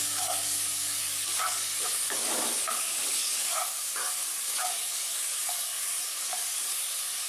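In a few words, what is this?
stir-frying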